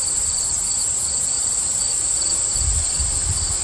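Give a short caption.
Meadow insects calling.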